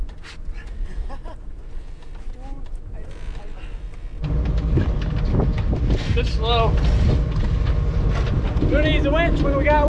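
Wind buffeting the microphone: a steady low rumble that jumps abruptly louder about halfway through.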